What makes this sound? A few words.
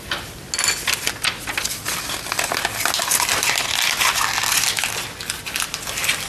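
paper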